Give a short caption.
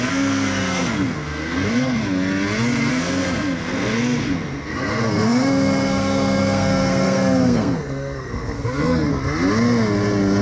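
Ski-doo Freeride 850's two-stroke twin revving up and down over and over as the snowmobile is ridden through deep powder.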